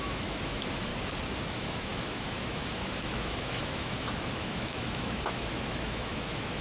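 Steady outdoor background hiss with a few faint clicks. Two short, high, falling whistles about two and a half seconds apart.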